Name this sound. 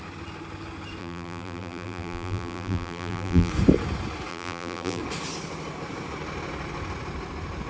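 truck engine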